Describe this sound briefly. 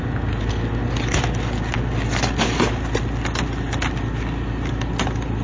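Grapevine leaves and canes rustling and crackling as they are brushed and pushed aside at close range, with scattered sharp clicks of handling.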